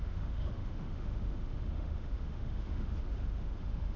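Steady low rumble of a coach bus's engine and cabin noise, heard from inside the bus.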